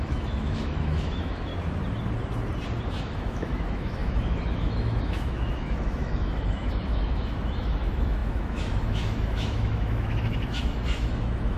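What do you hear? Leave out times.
Outdoor ambience of a steady low rumble of distant city traffic.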